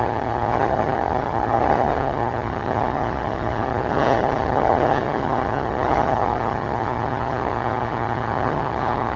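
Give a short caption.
Running sound inside a JR East E233 series 5000 electric train travelling between stations: a steady rumble of wheels on the rails, a steady tone, and scattered short clicks from the track.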